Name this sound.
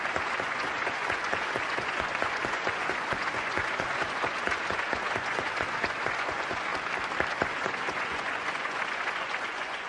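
audience applause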